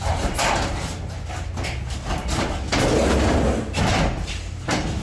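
A fibre-cement wall sheet being slid and pushed into place against steel stud framing: scraping and rubbing, with a few knocks.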